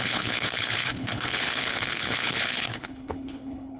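Arc welding on a steel exhaust pipe joint: a steady crackling sizzle, broken briefly just after a second in, that stops about three seconds in as the arc is broken. A steady low hum runs underneath.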